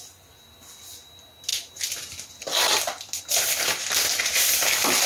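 Plastic courier mailer bag crinkling and rustling as it is handled and pulled open, starting about one and a half seconds in.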